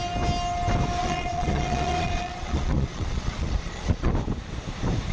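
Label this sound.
train horn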